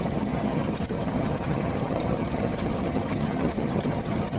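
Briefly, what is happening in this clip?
Cessna 172RG's four-cylinder Lycoming engine and propeller running steadily at low taxi power, heard from inside the cockpit.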